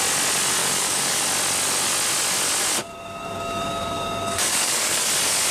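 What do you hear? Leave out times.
Helicopter-mounted rapid-fire machine gun firing three long continuous bursts, the shots so fast they blur into one buzz.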